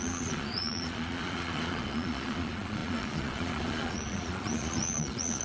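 DR class 114 diesel-hydraulic locomotive running at low speed as it draws its train around a curve, the engine a steady hum. Short high squeaks come and go over it, twice near the start and in a quick run of four near the end.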